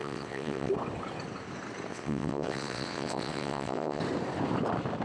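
A garbage truck driving past close by, its engine rumble swelling from a little over two seconds in and loudest in the second half, over a steady rattle.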